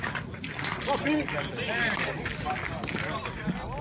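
Distant voices on a baseball field, with one sharp crack a little after halfway through: a bat hitting a baseball during fielding practice.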